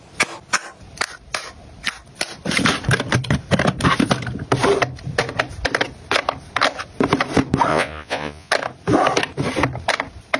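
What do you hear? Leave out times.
Plastic makeup cases and compacts being handled: a dense run of small clicks, taps and scrapes as lids are opened and shut and palettes are set into clear acrylic drawers.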